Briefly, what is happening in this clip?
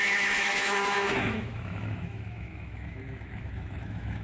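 Twin-turbo Buick Skylark drag car engine.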